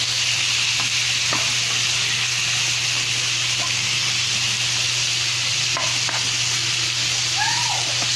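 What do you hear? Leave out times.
Raw chicken pieces sizzling steadily in hot oil in a nonstick frying pan with onion, garlic and ginger, stirred now and then with a spatula that scrapes and taps the pan. The chicken is being browned. A steady low hum runs underneath.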